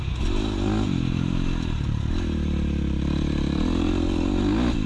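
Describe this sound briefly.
Husqvarna FC450 four-stroke single-cylinder dirt bike engine under hard riding, revving up and dropping back again and again as the rider throttles, shifts and brakes along the trail.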